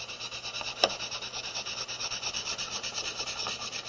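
Chalk pastel stick rubbed back and forth on drawing paper in quick, even strokes, a dry scratchy sound, with a single light tap about a second in.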